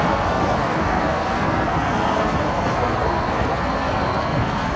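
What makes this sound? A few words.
freight train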